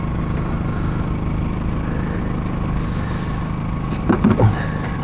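A brief cluster of knocks and rattles about four seconds in as a hand handles a snowblower's engine and housing, over a steady low hum.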